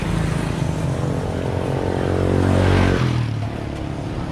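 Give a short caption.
A motor vehicle passing close by on the road.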